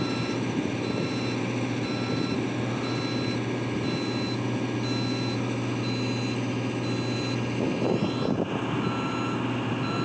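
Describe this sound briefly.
A JLG 660SJ telescopic boom lift's engine running steadily while its motion alarm beeps in an even, repeating rhythm as the boom moves.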